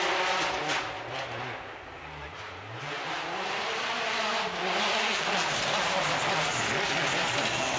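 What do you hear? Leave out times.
Citroën DS3 WRC rally car's turbocharged four-cylinder engine at full attack on a gravel stage, approaching, sliding past and pulling away. The revs climb and drop again and again with gear changes and throttle lifts.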